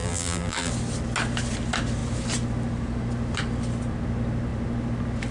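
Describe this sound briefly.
Handling of a trading card and its clear plastic holder: a few short, sharp plastic clicks and taps.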